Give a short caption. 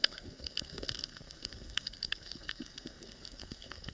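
Underwater reef ambience heard through a submerged camera: a steady crackle of many small clicks over a low, shifting wash of moving water and a steady high hiss.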